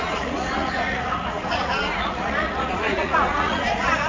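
A group of people talking over one another: steady overlapping chatter of several voices at once.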